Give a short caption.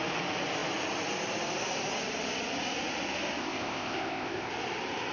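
Jet engines of Boeing 737 airliners (CFM56-7B turbofans) on final approach, passing low overhead with a loud, steady rush whose tone sweeps down and back up as the jet goes over.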